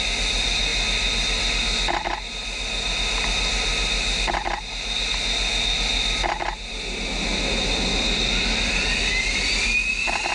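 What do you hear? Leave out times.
F-35B jet engine running loud, a rushing roar with a steady high whine, while the jet hovers to land vertically.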